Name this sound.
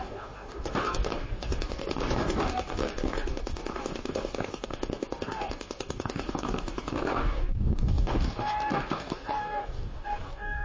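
paintball marker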